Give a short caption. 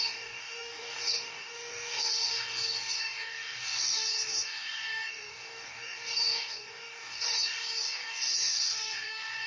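CNC router cutting into a wooden board: the spindle runs with a steady whine while the bit rasps through the wood.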